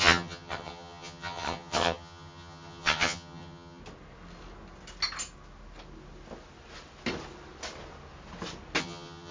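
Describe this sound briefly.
Hand tools being picked up and handled.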